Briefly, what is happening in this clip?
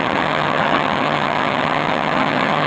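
Water rushing steadily at a canal lock, a constant loud hiss of falling water.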